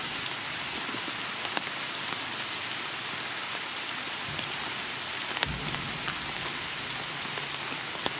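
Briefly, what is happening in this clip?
Heavy rain falling steadily, a dense even hiss, with occasional short low thumps scattered through it.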